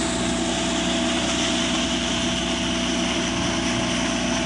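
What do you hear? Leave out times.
A boat's Mitsubishi 4DR5 four-cylinder diesel engine runs steadily under way, a constant drone. Water rushes along the hull and wind buffets the microphone.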